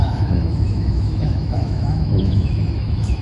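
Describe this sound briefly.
Riverside woodland ambience: a steady low rumble under a faint steady high hum, with scattered short bird chirps.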